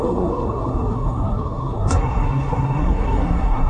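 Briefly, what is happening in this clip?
Steady road and engine rumble of a moving car heard through a dashcam, starting abruptly a moment in.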